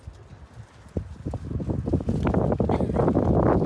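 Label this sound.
handling noise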